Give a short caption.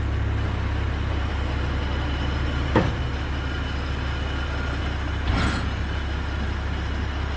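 Off-highway haul truck being loaded with gravel from an overhead bin: a loud, even rushing noise over the diesel engine.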